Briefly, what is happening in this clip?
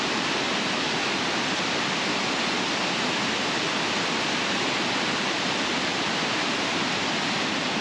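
Niagara River rapids above Niagara Falls rushing fast and hard: a loud, steady wash of churning water.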